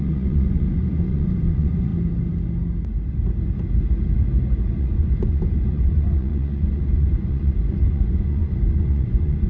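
Airliner cabin noise during taxi: the jet engines and the rolling aircraft give a steady low rumble. A low steady hum in it cuts off about two and a half seconds in.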